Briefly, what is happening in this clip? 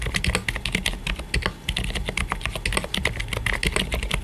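Steady fast typing on a custom mechanical keyboard fitted with Aliaz 100g silent tactile switches lubed with Krytox, Dolch PBT keycaps, in an acrylic sandwich case. A dense run of key clicks.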